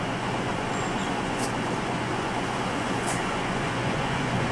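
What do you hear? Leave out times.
Steady cabin hum of a Nissan Diesel Space Runner RA city bus with its diesel engine idling while stopped.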